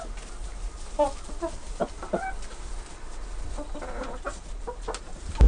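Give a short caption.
Chickens clucking, a scatter of short calls, for about the first two-thirds.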